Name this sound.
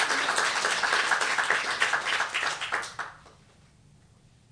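applause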